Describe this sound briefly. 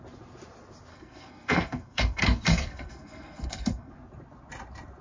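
Irregular knocks and clatter of a long-handled tool worked against the inside of an empty stainless steel brewing kettle.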